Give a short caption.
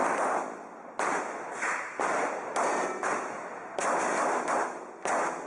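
Pistol shots, about a dozen, mostly fired in quick pairs, each trailing off in a long echo.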